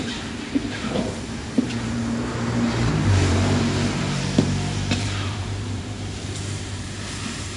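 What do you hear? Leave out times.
Beef, bean sprouts and vegetables sizzling in a wok while a metal spatula stirs and tosses them, clicking and scraping against the pan again and again over a steady frying hiss.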